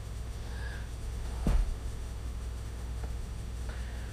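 A single sharp knock about one and a half seconds in, then a light scrape near the end as a steel height-gauge base is slid across a granite surface plate. A faint low hum runs underneath.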